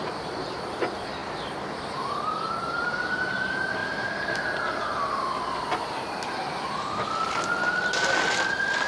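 A siren wailing in the background, two slow cycles that each climb, hold at the top, then slide back down. A steady hiss and a few faint sharp clicks lie beneath it.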